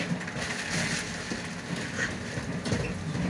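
Inside a city bus standing at a stop: a low steady background hum with scattered rustles and small knocks.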